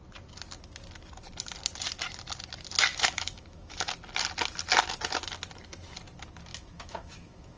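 Bowman baseball card pack wrapper crinkling and tearing as the pack is ripped open, a dense run of sharp crackles loudest about two and a half and four and a half seconds in.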